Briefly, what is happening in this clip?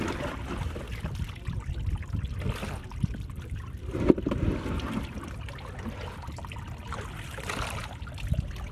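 Wet fish being scooped and dropped by hand in a wooden boat's water-filled hold, with water trickling and splashing and irregular wet slaps and knocks.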